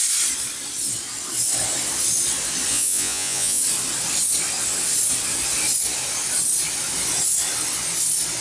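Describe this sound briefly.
Gravity-feed paint spray gun hissing as it sprays black paint onto a truck roof. It opens with a few short trigger pulls.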